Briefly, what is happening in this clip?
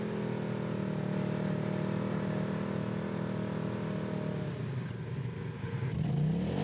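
A Polaris RZR side-by-side's engine working in deep mud.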